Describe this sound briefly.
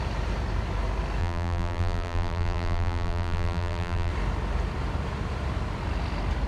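Deep steady rumble of the passing container ship SITC Chenming over an even hiss of moving water.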